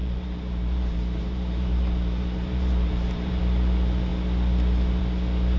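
Steady machine hum with a fan-like rush of noise, with a few faint clicks.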